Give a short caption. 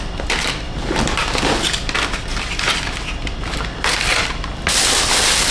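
Plastic shopping bags and grocery packaging rustling and crinkling as groceries are unpacked, in many short crackles.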